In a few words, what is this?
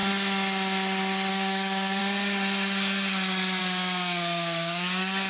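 chainsaw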